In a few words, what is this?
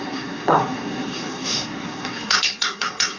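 spoon in glass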